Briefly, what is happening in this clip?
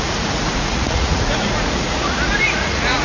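Steady wind rush on an outdoor microphone.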